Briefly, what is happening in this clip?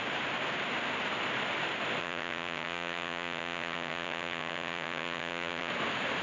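Waterfall pouring over rock ledges into a pool: a steady, unbroken rush of falling water.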